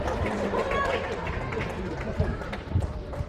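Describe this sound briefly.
Indistinct voices chattering.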